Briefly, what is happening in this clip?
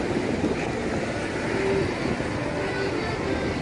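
Steady street traffic noise as a car drives past and a Solaris Urbino 12 city bus approaches with its engine running.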